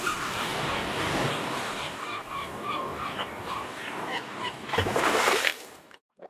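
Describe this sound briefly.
Ocean waves washing steadily, with birds calling over and over above the surf.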